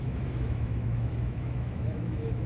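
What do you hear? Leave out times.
New York City Subway 4 train (R142 cars) on the elevated Jerome Avenue line.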